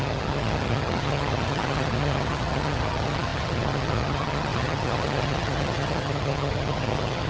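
Giant ocean waves breaking, a steady noise of heavy surf and wind.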